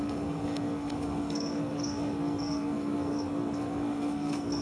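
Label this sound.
cat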